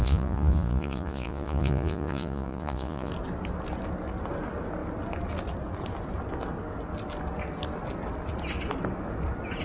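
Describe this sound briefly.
Alexandrine parakeet cracking and eating seeds at a feeder: irregular small crunches and clicks from its beak throughout.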